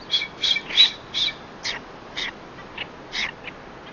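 Blue-footed boobies calling: a run of short, high call notes, about two a second, louder at first and growing fainter toward the end.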